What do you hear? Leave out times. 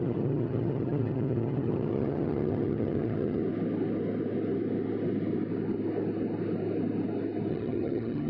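Airliner cabin noise in flight: the steady, loud rush of the jet engines and airflow heard from a window seat.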